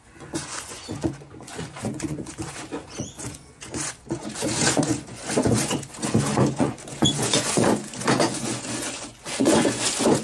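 Steel bar clamps with wooden handles being loosened and taken off a clamped stack of boards to open a plastic-sheet press: an irregular run of metallic clicks, clanks and wooden knocks, busier in the second half.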